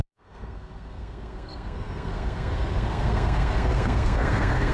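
Low car cabin rumble that cuts off abruptly a moment in, followed by a steady low outdoor vehicle rumble that fades in and grows louder over the next few seconds.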